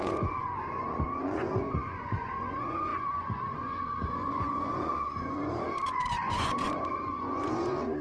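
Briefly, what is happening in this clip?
A drifting car's tyres squeal in one long, wavering screech while its engine revs up over and over.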